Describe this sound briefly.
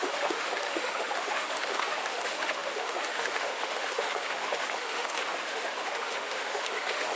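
Stream water flowing steadily over stones, a continuous even rushing and splashing.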